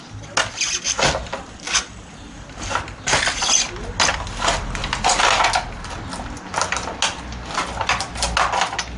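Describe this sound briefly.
Small metal parts clinking and clicking as a bicycle chain tensioner is fitted by hand at the rear axle: irregular light taps and rattles of metal on metal.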